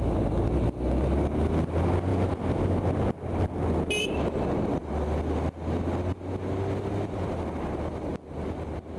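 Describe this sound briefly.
Heavy wind buffeting on a head-mounted microphone while riding a Suzuki GSF600S Bandit, with the bike's inline-four engine running underneath.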